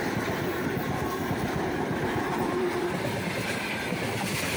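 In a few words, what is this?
freight train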